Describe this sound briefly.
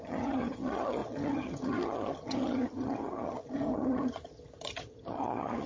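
A metal ladle stirring thick fermenting barley swindari mash in a plastic basin.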